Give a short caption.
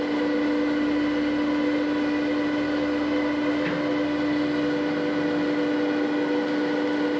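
Bag-compressing press machinery running with a loud, steady hum. The tone holds throughout.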